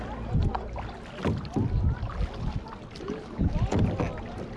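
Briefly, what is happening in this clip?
Kayak paddle strokes.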